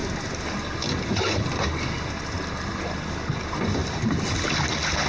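Water sloshing along the side of a boat as a hooked steelhead is brought to the surface, with a sharp splash about one and a half seconds in.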